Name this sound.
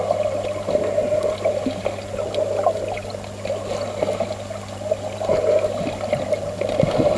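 underwater water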